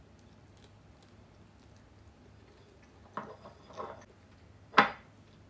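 Tableware handled on a table: the instant-ramen cup's lid is set down with a couple of light clatters about three seconds in, then a sharper, louder knock about four and a half seconds in, followed by faint ticks.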